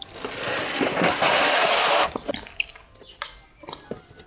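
A cardboard box full of books being slid out by hand, a scraping rustle that lasts about two seconds and stops abruptly. Then a few faint taps as the books inside are handled.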